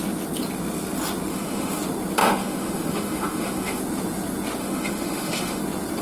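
A person biting into and chewing a slider of crunchy fried bluegill fillet on a bun, with faint scattered crunching clicks over a low steady hum. One sharp click about two seconds in.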